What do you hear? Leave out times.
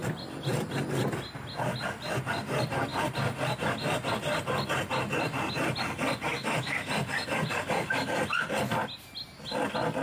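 Hand saw cutting through a wooden door panel in steady back-and-forth rasping strokes.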